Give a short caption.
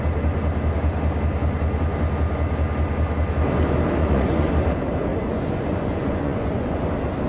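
Diesel locomotive engine idling: a steady low hum under a general hiss.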